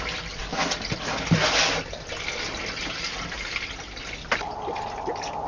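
Green antifreeze coolant pouring from a plastic drain pan into a funnel in the radiator filler neck, splashing and trickling as the radiator is filled. A steady tone joins about three-quarters of the way through.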